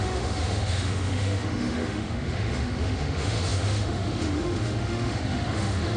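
250cc four-stroke supercross motorcycles riding the track, their engines revving up and down in a continuous, wavering drone.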